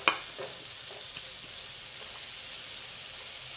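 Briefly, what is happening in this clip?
Sliced red onion frying in hot oil in a nonstick pan.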